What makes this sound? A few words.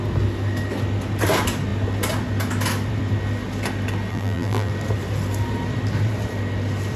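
mixing bowl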